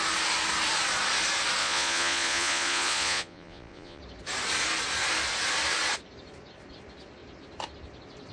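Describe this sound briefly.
Einhell GE-CH 1846 Li cordless hedge trimmer running while cutting a hedge, in three runs.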